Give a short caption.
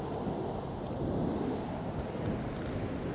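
Wind buffeting the microphone over the steady wash of ocean surf on a beach.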